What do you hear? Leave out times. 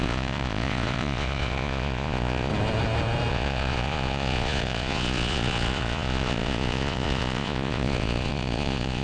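Vortex Rok GP 125cc single-cylinder two-stroke kart engine heard from the driver's seat at racing speed, its revs dropping and climbing back up several times as the kart goes through the corners.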